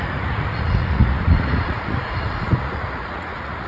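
Outdoor background noise: a low, uneven rumble with irregular pulses and no distinct sound standing out.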